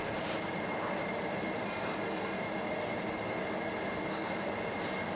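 Steady background din of a barbecue restaurant, with a few faint short clicks from the table.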